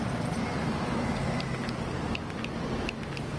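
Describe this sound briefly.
Steady highway traffic noise, with the engine hum of passing vehicles.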